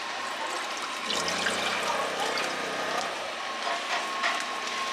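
Soup broth with meat pieces poured from a plastic bag into a small saucepan, splashing and trickling. It runs heaviest from about a second in to past the middle, then thins to a trickle.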